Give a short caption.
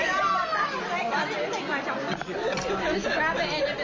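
Several women talking over one another and laughing, with general chatter in a large room behind them.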